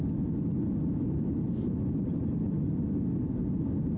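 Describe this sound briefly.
Steady cabin roar inside a Boeing 737-800 during the climb after takeoff, heard at a window seat beside the wing: its CFM56-7B engines and the rushing airflow make a dense, low, even rumble.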